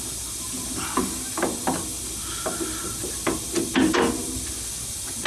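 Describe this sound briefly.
Steel U-bolts clinking and knocking against the leaf-spring plate and rear axle tube as they are slid into place by hand: irregular metallic clicks.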